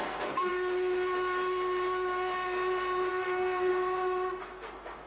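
Steam locomotive whistle sounding one long steady blast of about four seconds, starting about half a second in, with the hiss of the passing engine before and after it.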